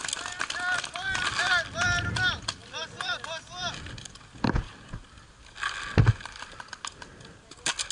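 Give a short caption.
Paintball markers firing around the field: scattered sharp pops and clicks throughout.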